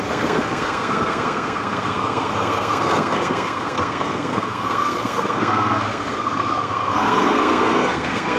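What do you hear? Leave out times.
Honda XL650V Transalp's V-twin engine running as the motorcycle is ridden along a rough dirt track, its note rising and falling with the throttle.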